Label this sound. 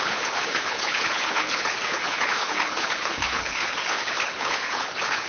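audience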